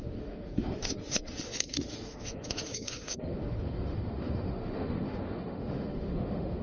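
Wind buffeting the microphone over a steady low rumble from a dog sled moving over snow. Between about a half and three seconds in comes a quick run of short, sharp scraping hisses.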